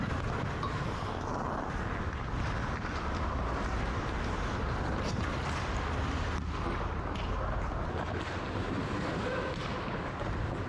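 Ice hockey skates scraping and carving on the ice, with hockey sticks and puck clacking in a few sharp knocks, mostly just under a second in and again past the middle.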